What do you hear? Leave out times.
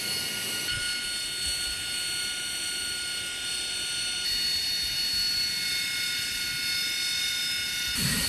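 AV-8B Harrier II's Rolls-Royce Pegasus turbofan running on the ground: a steady high whine of several held tones over a hiss.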